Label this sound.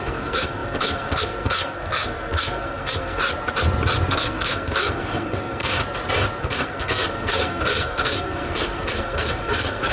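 marker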